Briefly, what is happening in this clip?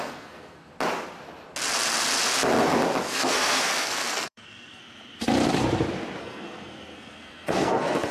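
Consumer firework cakes going off. There are a few sharp bangs.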